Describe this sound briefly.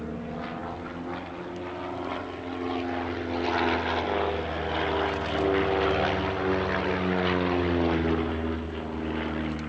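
Piston engines and propellers of Van's RV-7 and RV-8 aerobatic planes, a steady drone whose pitch rises and falls again and again through the aerobatic manoeuvres, swelling louder and fading as they pass.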